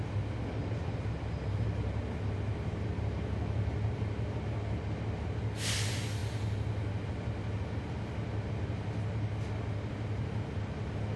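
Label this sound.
bus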